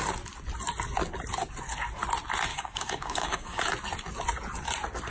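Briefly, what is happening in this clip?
Golden retrievers, an adult and a puppy, crunching and chewing a raw pear and raw cauliflower and romanesco: a steady run of crisp bites and chomps.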